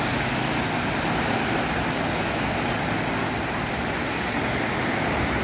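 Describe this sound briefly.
Small sea waves washing against the shore in a steady surf hiss. The waves are gentle because the tide is going out.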